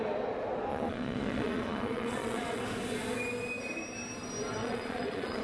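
Indian Railways passenger train at a station platform: a steady rumble of rail noise, with thin high-pitched wheel squeals briefly about three and a half seconds in.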